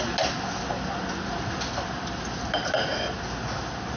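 Metal spoon clinking against dishes at a meal table: two quick pairs of sharp clinks, one at the very start and another about three seconds in.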